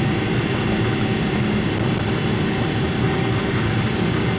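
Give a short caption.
Boeing 777-300ER's General Electric GE90-115B turbofan spooling up, heard from inside the cabin.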